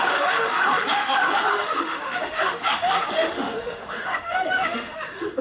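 Live audience laughing, many voices at once, easing off a little toward the end.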